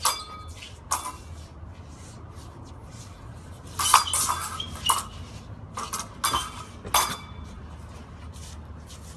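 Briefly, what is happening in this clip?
Steel practice swords clashing in sparring: sharp metallic clinks of blade on blade, coming in bursts.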